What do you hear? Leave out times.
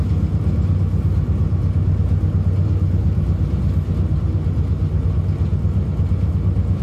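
Steady low running rumble of the AGE-30 railcar, heard from its driver's cab.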